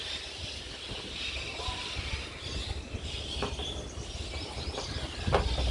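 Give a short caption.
Hands wrapping insulating tape from a roll around a bundle of armoured cable: scattered light clicks and rustles of handling.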